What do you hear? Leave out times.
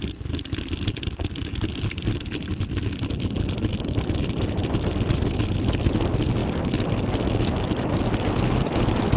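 Mountain bike riding down a rough trail, heard from a bike- or body-mounted camera: a steady rush of wind on the microphone with tyre roll and frequent small rattles and knocks.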